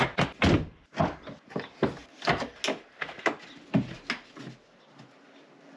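The 2021 Ford Bronco's removable hardtop roof panel being unlatched and pushed up out of its frame: a quick run of sharp clicks and knocks that gives way to quieter handling noise about four and a half seconds in.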